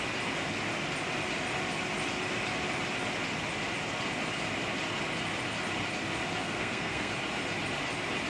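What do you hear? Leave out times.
Four-colour rotogravure printing machine running, a steady mechanical clatter with a faint continuous whine.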